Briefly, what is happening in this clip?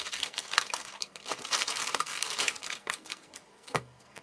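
Scissors cutting open a padded mailer, with dense crinkling and rustling of the packaging.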